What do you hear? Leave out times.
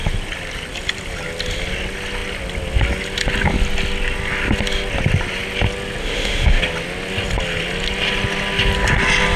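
Kayak paddle strokes splashing into the water one after another.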